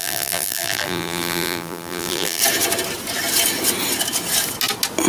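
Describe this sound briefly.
Metal engine-oil dipstick clicking and rattling against its tube as it is slid in and drawn back out to check the oil level after a refill. There are a few sharp clicks.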